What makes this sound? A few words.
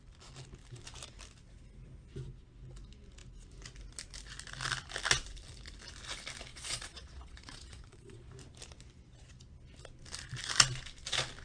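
card pack wrapper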